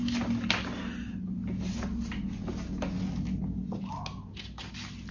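Pages of a paper catalog being turned and handled: scattered soft rustles and light paper ticks over a low steady hum.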